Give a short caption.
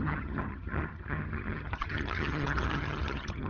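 Whitewater rushing and spraying past a surfboard as it rides a breaking wave, with heavy wind and water buffeting on the board-mounted camera's microphone.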